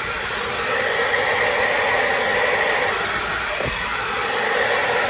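Conair Infinity Pro hair dryer running steadily, blowing air across wet pour paint to push it out into a bloom.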